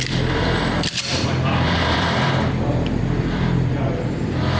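A 2011-pattern pistol, a BUL Armory SAS II Tac Pro 5", being made ready: a sharp metallic click as the magazine is seated, then a quick clatter of clicks about a second in as the slide is worked. A steady low hum runs underneath.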